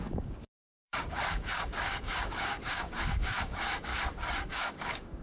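Hand saw cutting into a large burl on a living birch trunk, in quick even back-and-forth strokes, about three a second. The strokes begin about a second in, after a brief silent gap, and stop just before the end.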